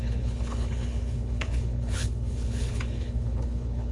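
A plastic video projector being handled and turned over on a cardboard-covered bench, giving a few light clicks and knocks over a steady low hum.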